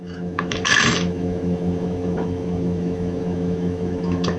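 Nuts dropped into a glass mixer-grinder jar, clattering against the glass and blade in a quick burst about a second in, with a couple of lighter clicks near the end.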